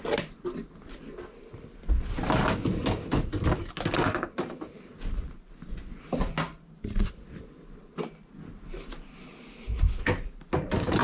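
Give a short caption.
Dishwasher being unloaded: irregular clinks, knocks and clatter of crockery, glasses and plastic containers against each other and the wire racks, with a few dull thunks like cupboard doors or drawers.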